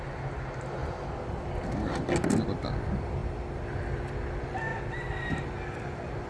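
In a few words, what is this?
rooster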